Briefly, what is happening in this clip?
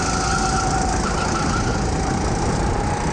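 Go-kart engine running steadily.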